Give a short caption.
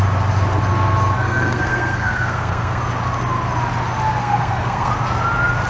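An emergency-vehicle siren wailing.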